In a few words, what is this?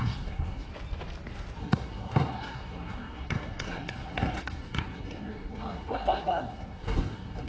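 basketball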